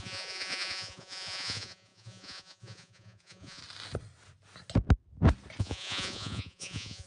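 Rustling and scraping of a handheld phone being moved about close to the microphone, with a few loud knocks a little past the middle.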